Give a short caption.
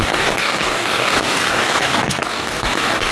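Steady rain falling, with frequent sharp, irregular drop impacts close by.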